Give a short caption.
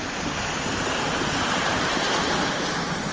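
Small sea waves breaking and washing up a sandy beach in a steady surf wash, with wind buffeting the microphone underneath.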